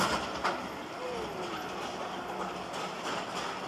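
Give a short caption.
Arrow suspended roller coaster train running along its steel track.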